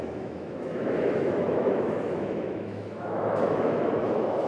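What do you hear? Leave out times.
Congregation reciting a spoken response together in a large, echoing church, the many voices blurring into a murmur that rises and falls in three phrases.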